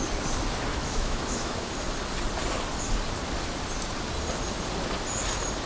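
Woodland ambience: a steady rushing background with short, high-pitched bird chirps every second or so.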